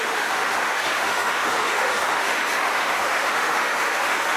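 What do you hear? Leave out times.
Audience applauding loudly and steadily.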